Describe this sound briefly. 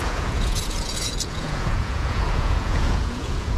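Steady wind rumble on the microphone mixed with the wash of surf.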